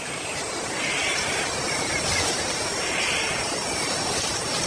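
Rainforest ambience: a steady hiss with a faint, high, even tone, and two short calls about a half and two and a half seconds in.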